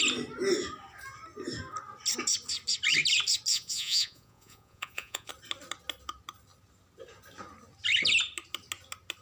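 Budgerigars chirping in quick, wavering high calls in three bursts, with a run of quick sharp clicks in the quieter stretch between the last two.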